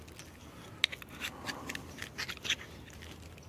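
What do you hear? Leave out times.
Screwdriver prying and picking copper magnet wire out of a CRT television's deflection yoke: faint, irregular clicks, scrapes and crackles of the wire and the metal tool.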